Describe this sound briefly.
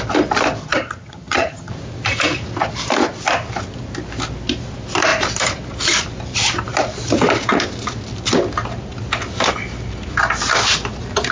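An LG refrigerator's condenser fan shroud assembly being worked out of its compartment by hand: a long run of irregular clicks, knocks and rubbing.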